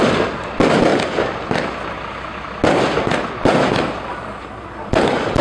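Fireworks going off: about a dozen sharp bangs in irregular clusters, each with a short echoing tail. The loudest come right at the start and just under a second in.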